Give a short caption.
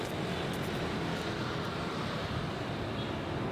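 Airbus A350's Rolls-Royce Trent XWB jet engines running loudly and steadily as the airliner touches down and rolls out on a wet runway, with faint shifting engine tones under the noise.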